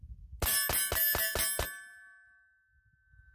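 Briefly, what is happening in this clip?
A shot timer's start beep.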